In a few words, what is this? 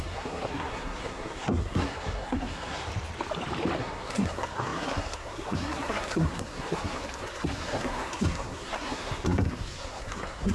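kayak paddle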